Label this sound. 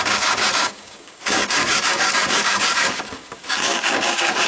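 machete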